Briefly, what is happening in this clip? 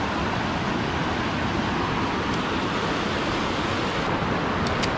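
Fast glacial river rushing over rapids, a steady even wash of white-water noise.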